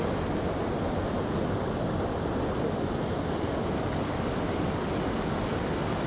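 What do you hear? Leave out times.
Steady rush of a boulder-strewn mountain stream's white-water rapids.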